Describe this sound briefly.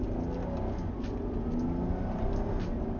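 Audi A3's 3.2-litre VR6 engine heard from inside the cabin, pulling hard under acceleration. Its note climbs in pitch and drops back at each quick upshift of the DSG automatic gearbox.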